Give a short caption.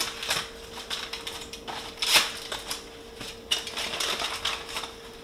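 Aluminium foil being crinkled and peeled back by hand as a hot foil packet is opened: irregular dry crackling rustles.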